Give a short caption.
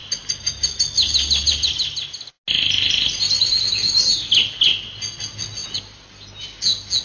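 Birds chirping and trilling in rapid high runs, one short stretch of recorded birdsong looped over and over.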